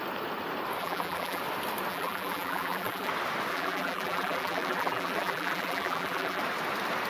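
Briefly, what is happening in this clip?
Steady rain falling.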